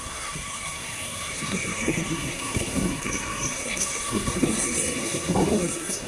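Electric train passing, with a steady high whine over a rumble that gets louder about one and a half seconds in.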